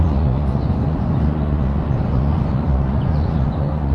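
Outdoor ambience: a steady low rumble with a few faint bird chirps now and then.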